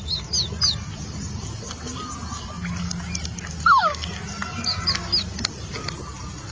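Small animals calling: several quick high chirps near the start and again near the end, and a louder whimper-like cry falling in pitch about halfway through, over a steady low rumble.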